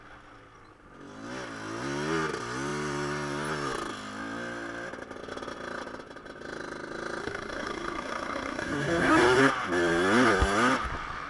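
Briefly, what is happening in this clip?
A 1988 Honda TRX250R's new two-stroke single-cylinder engine revving hard under riding. The pitch climbs repeatedly as the quad pulls through the gears, and the engine falls off briefly each time the throttle is closed.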